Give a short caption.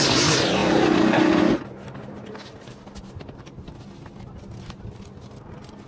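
Small engine of a piece of yard power equipment running.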